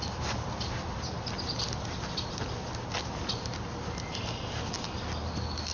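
Presa Canario puppies scuffling and tugging at a rag toy, with irregular thumps and scuffs from their jumping and biting.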